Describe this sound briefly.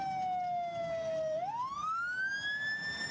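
A siren wailing in one slow cycle.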